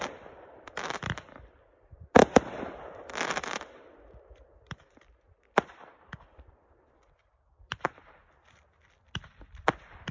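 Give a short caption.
200-gram consumer multi-shot firework cakes firing in rapid succession: launch thumps, shell bursts and crackle.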